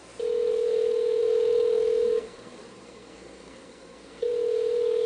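Telephone ringback tone from a cordless phone handset: a steady low tone sounding for about two seconds, a two-second gap, then a second tone. It is the signal that the line is ringing at the other end while the call waits to be answered.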